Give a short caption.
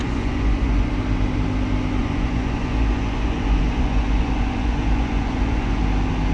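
Steady low mechanical hum with a constant hiss, like a machine or fan running.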